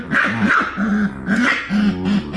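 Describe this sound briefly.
Shiba Inus, an adult and a puppy, play-fighting with a run of short growls and barks.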